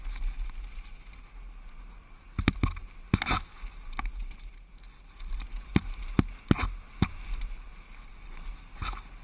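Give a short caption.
A mountain bike descending a rough downhill trail, picked up by a camera mounted on the rider or bike: a steady low rumble of wind and riding noise, broken by frequent sharp knocks and rattles as the bike hits bumps, roots and rocks.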